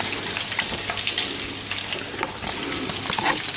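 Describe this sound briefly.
Diced guanciale frying in its rendered fat in a pan: steady sizzling with small crackles and pops. A few louder knocks.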